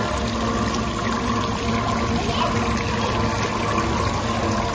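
Small waterfall trickling and splashing steadily over rocks.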